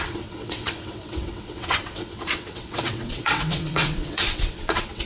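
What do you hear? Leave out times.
Kitchen knife roughly chopping fresh spinach on a cutting board.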